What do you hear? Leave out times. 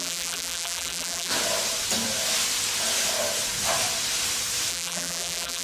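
Chicken and julienned vegetables sizzling steadily in a hot pan over medium-high heat, stirred and tossed with a wooden spatula that scrapes against the pan now and then.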